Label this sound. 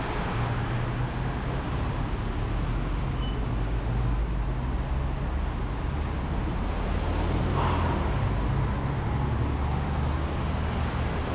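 road traffic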